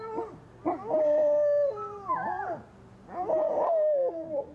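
Young Alaskan Malamute puppies howling and whining, in three runs of wavering, pitch-bending calls with short breaks between; the middle run holds one note for about a second.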